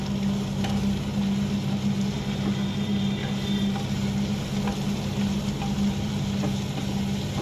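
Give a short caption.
Chukkakura (sorrel) leaves frying and sizzling with chopped onions and green chillies in a nonstick pan, stirred with a wooden spatula that ticks against the pan now and then.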